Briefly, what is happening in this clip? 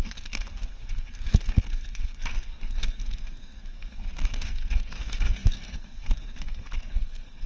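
Cannondale Trail 7 mountain bike riding a rough dirt trail: tyres rumbling over the ground, wind buffeting the camera microphone, and the bike rattling and knocking over bumps.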